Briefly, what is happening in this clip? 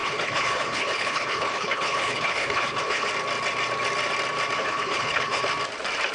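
Lathe spinning a lap inside a 3-inch steam engine cylinder bore, the lapping compound scraping the metal with a steady whine over the machine noise.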